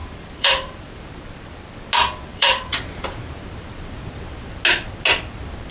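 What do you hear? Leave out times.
Click-type torque wrench clicking as engine mounting bolts reach their set torque.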